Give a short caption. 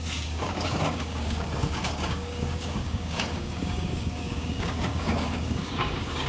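JCB 215 LC tracked excavator's diesel engine running steadily under load, with a hydraulic whine rising and falling as the boom and bucket move. Irregular clanks and scrapes of the steel bucket against rock and dirt while it digs out the road cut.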